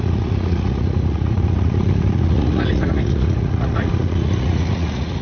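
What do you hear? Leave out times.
Steady low rumble of a cargo truck's engine idling, heard from inside the cab, with motorcycles close ahead.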